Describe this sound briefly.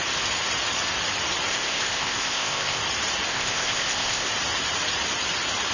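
Steady rain falling on leafy trees: an even hiss, with a few sharper close drop hits now and then.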